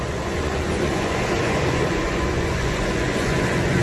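A steady engine rumble mixed with even background noise, with no distinct knocks or changes.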